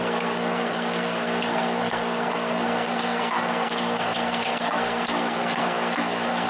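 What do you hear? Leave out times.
Scattered light clicks and taps of hands fitting a new spin-on oil filter onto a John Deere 5400 tractor's three-cylinder diesel, over a steady background hum.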